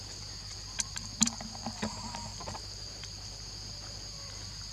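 Steady high-pitched drone of insects, with a few sharp clicks and taps about a second in, the loudest just after, and a couple of short faint chirps, one falling near the end.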